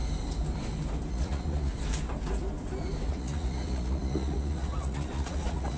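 Guinea pigs and a rabbit chewing leafy greens, with scattered faint crisp bites over a steady low rumble.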